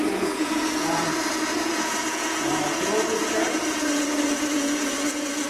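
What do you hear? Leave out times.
Laboratory flume in operation: the circulating pump's steady hum over water rushing down the channel and churning through a hydraulic jump.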